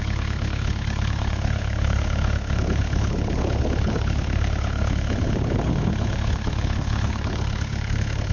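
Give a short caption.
Doosan DX55E mini excavator's diesel engine idling steadily, heard up close with the engine compartment open.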